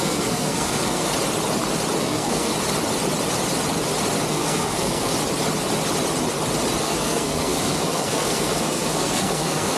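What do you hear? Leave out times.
Lake passenger ship under way: a steady engine hum under a constant rush of water along the bow and wind.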